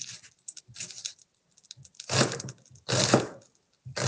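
Chef's knife slicing and dicing a yellow onion on a cutting board: a run of crunchy cuts, small ones at first, then three longer, louder strokes in the second half.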